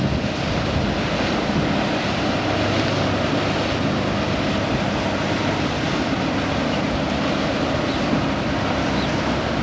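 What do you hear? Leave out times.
Wind buffeting the microphone over the wash of the sea, with a low steady hum from a motor cruiser running at speed.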